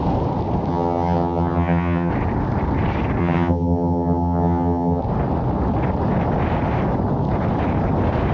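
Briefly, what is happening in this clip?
Rain pattering on a tent's flysheet.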